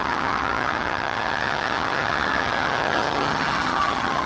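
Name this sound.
police siren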